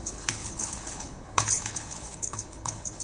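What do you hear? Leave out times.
Jaggery-coated puffed rice crackling in irregular small clicks as it is pressed and spread flat by hand in a steel plate.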